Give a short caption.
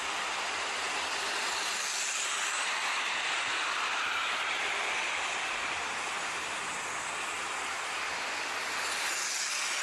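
00 gauge model trains running on metal sectional track: a steady whirr of small electric motors and wheels on the rails.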